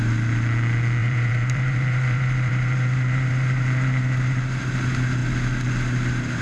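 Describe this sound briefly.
Motorcycle engine running steadily at cruising speed, heard from a camera mounted on the bike, over a constant rush of wind and road noise.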